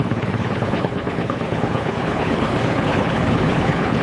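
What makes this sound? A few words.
helicopter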